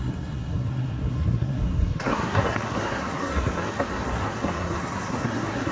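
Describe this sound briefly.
Boat engine running at low speed, a steady low hum.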